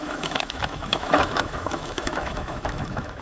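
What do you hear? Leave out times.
Bicycle pushing through tall dry grass and weeds off-road: stems swishing and brushing against the bike, with many sharp clicks and ticks from the bike and the vegetation.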